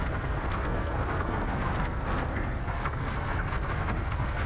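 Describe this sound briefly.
Wind buffeting the microphone in a steady, heavy rumble, with water rushing and splashing past the hulls of a Nacra 15 sailing catamaran under way.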